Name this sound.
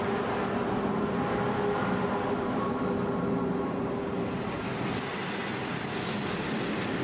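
train horn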